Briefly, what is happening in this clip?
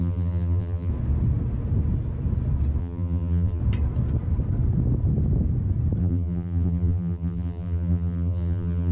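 A motor vehicle engine running steadily at idle, a low even hum that does not change.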